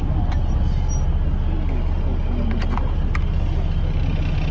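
Semi truck's diesel engine running steadily, heard from inside the cab as a constant low drone, with a few faint clicks about a second and two and a half seconds in.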